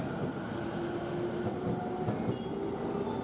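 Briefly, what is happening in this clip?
JR East E231 series 500-番台 electric train with equipment-updated Mitsubishi IGBT-VVVF inverters, running along the platform. Its motor whine climbs slowly in pitch as it picks up speed, over steady wheel-on-rail rumble.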